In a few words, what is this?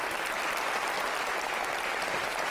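audience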